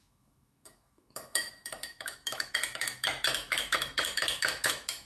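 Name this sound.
spoon stirring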